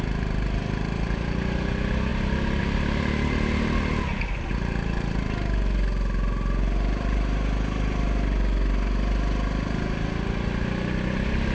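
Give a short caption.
Go-kart engine heard from on board at racing pace, its pitch falling as the driver lifts for each corner and climbing again on the throttle, over a steady low rumble.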